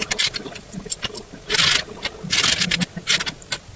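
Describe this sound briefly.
Jigsaw puzzle pieces being picked out of plastic sorting trays and set down one by one on a wooden table: a long run of light, irregular clicks and taps.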